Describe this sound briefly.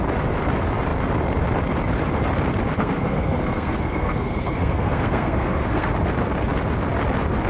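Electric multiple-unit local train running, heard from an open doorway: steady loud rushing of wind and wheels on rail, with a motor whine that rises slowly in pitch as the train gathers speed.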